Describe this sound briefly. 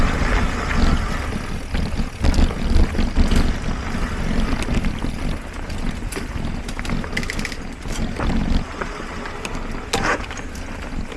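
Mountain bike rolling over a dirt and root singletrack: a rumble of tyres and wind on the microphone, with scattered knocks and clatters from bumps.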